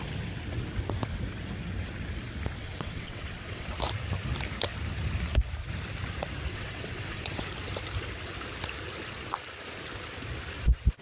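Muddy monsoon floodwater flowing down a wash, a steady watery noise with scattered sharp knocks, the loudest about halfway through and two close together near the end.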